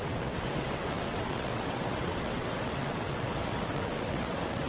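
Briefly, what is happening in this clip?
Whitewater rapids of a mountain river rushing over boulders.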